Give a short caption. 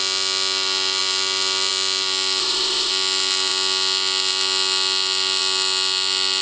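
AC TIG welding arc on aluminum, with the machine's adjustable amplitude at 30%: a steady buzz made of many even tones.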